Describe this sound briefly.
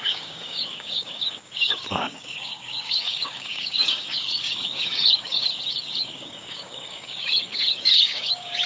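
A flock of birds calling: many short high chirps overlapping in a continuous chatter that swells and fades.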